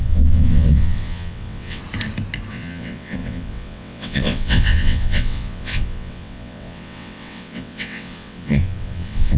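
Light metal clicks and scrapes of a screwdriver working at the lower bearing and oil seal in an outboard's aluminium lower crankshaft end cap, scattered in a few short clusters, while the part is being worked loose.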